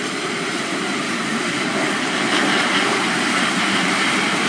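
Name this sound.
steam locomotive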